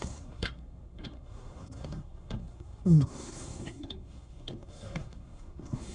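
Small metallic clicks, scrapes and glove and clothing rustle of hand work on a brake rotor and hub as the Loctite-coated retaining screws are driven in. A brief falling-pitched sound about two and a half seconds in is the loudest moment.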